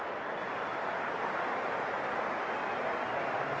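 Large stadium crowd applauding and cheering, a steady, even wash of noise.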